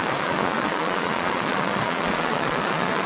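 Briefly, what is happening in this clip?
A river running over shallow rocky rapids: a steady rush of water.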